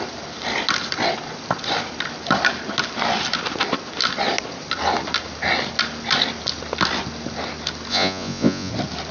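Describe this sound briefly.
A dog playing with a large hard plastic ball.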